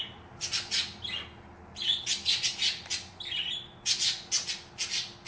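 A pet bird squawking repeatedly in the room: a quick, irregular string of short, sharp, high calls, several of them loud.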